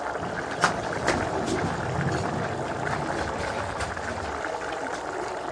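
Open wood fire burning under a cooking pot, a steady hiss with a low rumble in the middle and a few sharp clicks about a half, one and two seconds in.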